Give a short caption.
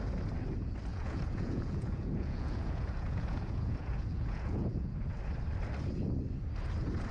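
Wind rushing over an action camera's microphone as a mountain bike rides fast down a dirt trail, with the tyres rumbling over the ground and a few small clatters from the bike over bumps.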